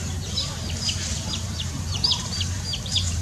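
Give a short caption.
A domestic chicken chick peeping repeatedly.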